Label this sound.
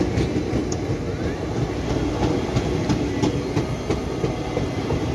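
train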